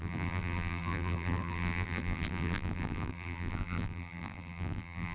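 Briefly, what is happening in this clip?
Off-road vehicle driving over rough dry dirt: a loud, continuous rumble of engine and ground noise with constant jolts and knocks from the bumpy track.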